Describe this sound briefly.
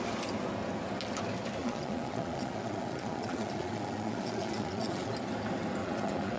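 Steady outdoor wash of wind and sea, with a few faint clicks scattered through it.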